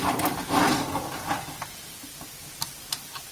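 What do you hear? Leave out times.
Hand tool picking and scraping hardened, darkened tan glue off the circuit board of a Bestec computer power supply: scattered clicks and short scratches.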